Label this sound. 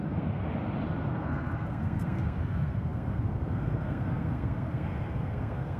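jet airliner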